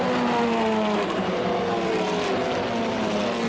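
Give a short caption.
Several WTCR touring cars' turbocharged four-cylinder engines revving up and falling back through the gears as they run past, the notes overlapping.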